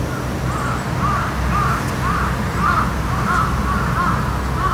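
A crow cawing over and over, about two short caws a second, over a steady low hum.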